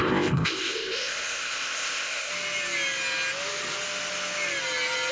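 Angle grinder switched on, its whine rising about a second in, then running steadily with no load before it touches the steel.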